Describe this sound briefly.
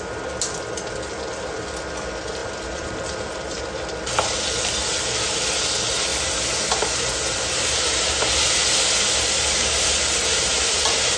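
Meat sizzling as it fries in a ceramic-coated pot, with a wooden spoon stirring and scraping against the pot.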